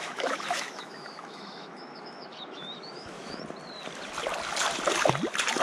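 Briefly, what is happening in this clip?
River water running steadily.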